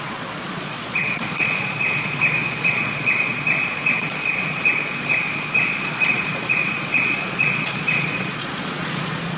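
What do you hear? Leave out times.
Outdoor wildlife ambience.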